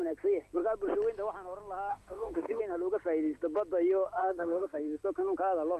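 Speech only: one person talking continuously in Somali on a radio broadcast.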